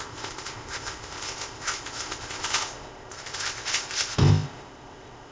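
A MoYu WeiLong WR M 2021 Maglev magnetic 3x3 speedcube being turned at speed, a dense run of fast clicking turns that pauses briefly about three seconds in. A single heavy thump comes a little over four seconds in.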